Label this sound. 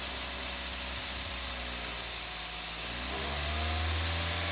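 car engine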